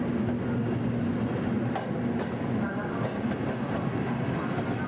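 Passenger train coaches rolling past alongside a platform as the train pulls into the station. There is a steady low tone for the first two seconds, then the wheels clack repeatedly over the rail joints.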